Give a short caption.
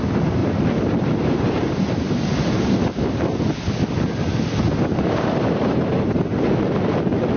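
Wind buffeting the microphone: a steady low rumbling noise that holds at much the same level throughout.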